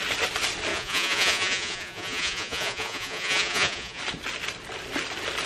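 Sheets of white paper rustling and crinkling as they are handled and unfolded, with small irregular crackles.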